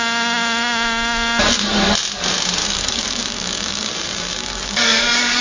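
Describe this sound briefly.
Power tools working metal in a string of short cuts: stretches of even hiss alternate with a motor running at a steady hum, broken by a couple of sharp clicks.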